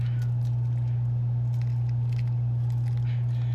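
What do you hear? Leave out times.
A steady low hum throughout, with scattered faint ticks and light clinks as crushed pistachios are sprinkled over filo pastries.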